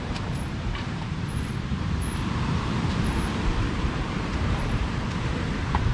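Steady low outdoor rumbling noise with a couple of faint clicks about half a second in.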